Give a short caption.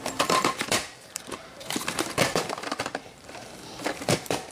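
Hands handling a VHS tape in its case: irregular sharp clicks and knocks of the case being gripped and turned, with light rustling between them.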